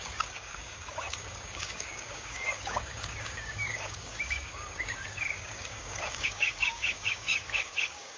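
Wild forest ambience: scattered bird chirps and whistles over a steady high insect whine and a low rumble. Near the end a quick run of repeated calls, about five a second, stands out.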